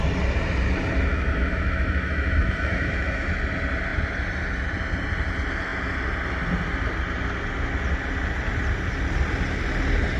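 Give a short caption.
Steady low engine rumble mixed with wind noise on the microphone, unbroken throughout.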